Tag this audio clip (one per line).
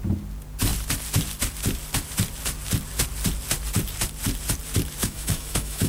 Fast
feet
Field-Recording
Foley
foot
footsteps
step
steps
walk
Walking